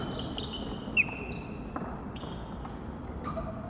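Badminton rally on a wooden sports-hall floor: court shoes squeaking in short, high-pitched squeals, some sliding in pitch, and sharp racket hits on the shuttlecock, the loudest about a second in.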